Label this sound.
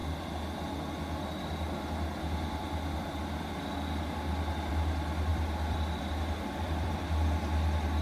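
diesel locomotive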